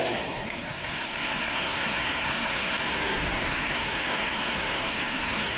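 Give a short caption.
Audience crowd.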